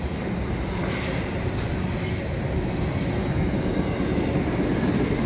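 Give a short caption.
Double-stack intermodal freight train rolling steadily past on its well cars. The wheels on the rails give a continuous rumble, with occasional clicks over the rail joints.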